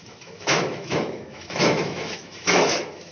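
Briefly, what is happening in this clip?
Hands working over the thin stainless-steel top of a gas pizza oven: about a dozen short, irregular scraping and rustling strokes.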